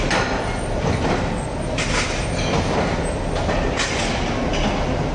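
Mechanical forging presses running with a steady heavy rumble, and the ram strikes hot steel in the dies with several sharp metallic clanks at uneven intervals.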